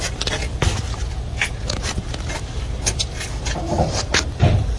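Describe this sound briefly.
Scattered light clicks and knocks over a steady low rumble.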